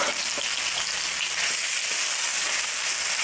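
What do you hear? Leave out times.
Red curry paste hitting hot oil in a nonstick wok.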